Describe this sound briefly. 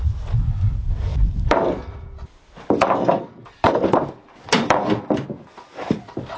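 Wood-Mizer portable band sawmill running, a steady engine-driven noise.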